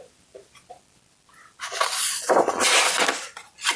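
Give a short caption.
Pages of a hardcover picture book being turned by hand: paper rustling and sliding in three bursts.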